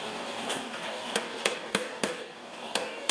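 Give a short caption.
MIG welder tacking and stitch-welding a steel patch onto a motorcycle fuel tank.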